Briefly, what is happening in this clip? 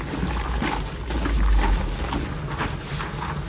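Wooden rolling pin rolling samsa dough out into thin rounds on a floured wooden table: repeated rubbing strokes, with a few sharp knocks.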